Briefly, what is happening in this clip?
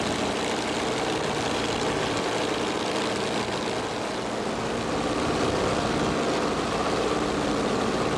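Steady drone of the B-24 Liberator's four Pratt & Whitney R-1830 radial engines and propellers in cruise, heard from inside the fuselage.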